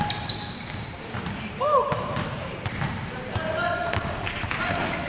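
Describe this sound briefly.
Basketball dribbled and bouncing on a hardwood gym floor during a game, with repeated sharp impacts ringing in a large hall and players calling out to each other.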